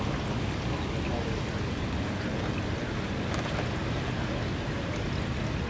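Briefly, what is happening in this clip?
Steady rush of strong wind and rain during a hurricane.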